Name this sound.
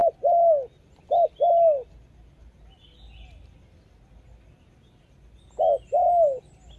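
dove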